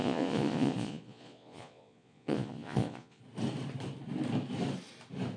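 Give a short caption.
Plastic plant pots and a plastic tray being handled and slid about on a table.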